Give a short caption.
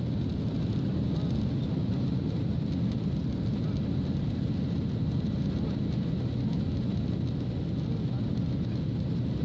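Steady cabin noise inside a flydubai Boeing 737 taxiing: a loud, even low rumble of the jet engines at taxi power and airflow, with a faint thin high whine over it.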